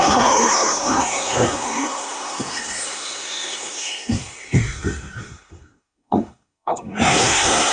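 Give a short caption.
Corded electric drill fitted with a small grinding wheel, grinding the edge of a hole in a pickup's bed floor to open it up so a fifth-wheel hitch pin will fit.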